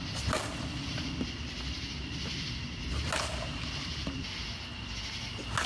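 A slowpitch softball bat hitting the ball three times, a few seconds apart: each a single sharp crack.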